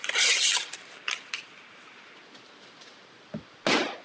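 Paper wrapper being peeled off a cardboard tube of refrigerated crescent-roll dough, with a few small clicks. Near the end comes a soft knock and then one sharp, loud pop as the can bursts open along its seam.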